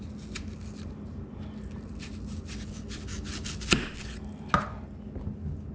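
Kitchen knife cutting a peeled onion on a bamboo cutting board: small crisp clicks as the blade works through the onion, with three sharper knocks of the blade striking the board in the second half.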